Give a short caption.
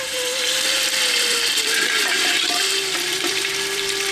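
Pieces of cooked mutton being ladled into hot oil and onion-tomato masala in a metal pot, frying with a steady hiss.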